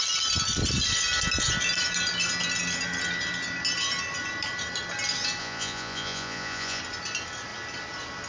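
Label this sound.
wind chime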